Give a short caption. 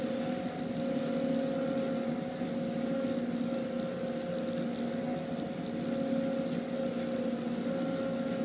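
Tugboat's diesel engine running steadily under load while pushing a barge: an even, unchanging drone.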